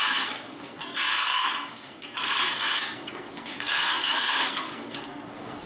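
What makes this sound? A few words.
lever hoist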